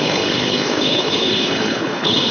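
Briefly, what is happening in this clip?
Motorbike street traffic: scooter and motorbike engines running steadily.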